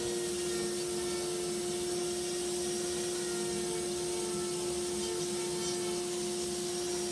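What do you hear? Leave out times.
Dust-collection vacuum running steadily with a constant hum and hiss, while a rotary carving tool grinds into wood at the hose's mouth.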